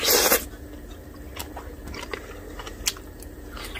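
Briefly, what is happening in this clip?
Light handling sounds of food and utensils being moved on a wooden cutting board and into a metal mess tin: scattered soft clicks and taps.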